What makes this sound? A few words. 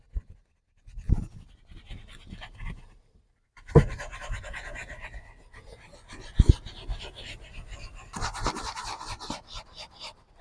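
scrub brush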